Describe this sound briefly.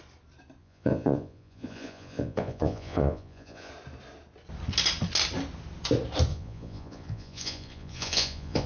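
Wooden boards handled on a wooden workbench.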